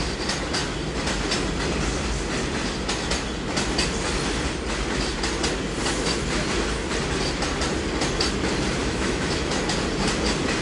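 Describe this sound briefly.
R46 subway train standing with a steady electrical hum.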